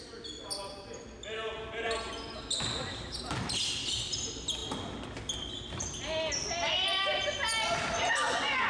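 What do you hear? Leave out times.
A basketball bouncing on a hardwood gym floor during a game, echoing in the large gym, with voices calling out over it.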